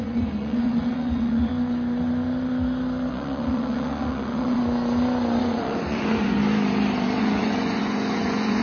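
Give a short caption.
Diesel pickup truck engine held at full throttle on a truck-pull run, a loud, steady high drone that dips slightly in pitch now and then.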